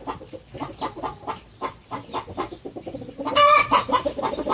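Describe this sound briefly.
Chickens clucking.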